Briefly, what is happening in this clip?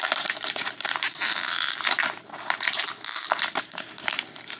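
Wrapper of a trading-card pack being torn open and crinkled by hand. A few light clicks come first.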